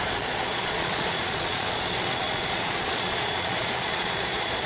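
Steady jet-aircraft noise on an airport apron: an even rush with a thin, steady high-pitched whine that holds without change.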